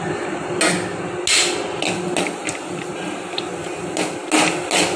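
A ladle scraping and knocking against a metal kadai while stirring cashews frying in ghee: about eight sharp, irregular scrapes and clinks.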